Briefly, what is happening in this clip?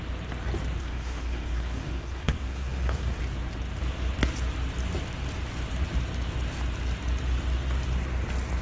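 Green mango pickle cooking in a pan of spiced oil, sizzling steadily, with a few single sharp clicks scattered through it and a steady low hum underneath.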